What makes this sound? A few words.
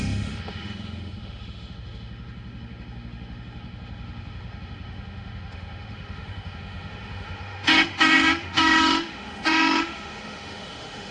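vehicle horn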